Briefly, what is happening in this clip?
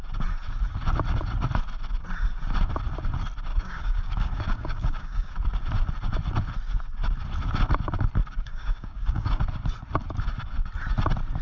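Wind buffeting the camera microphone, mixed with the irregular clicking and scraping of a large Shimano Twin Power saltwater spinning reel being cranked under the load of a hooked fish.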